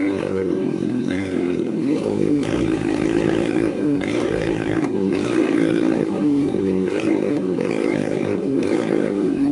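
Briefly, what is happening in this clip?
Two-stroke Vespa scooter engine of a heavily modified, tyre-laden 'extreme' Vespa running on the spot, its pitch mostly steady with an occasional dip.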